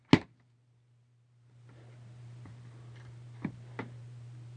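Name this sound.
swatting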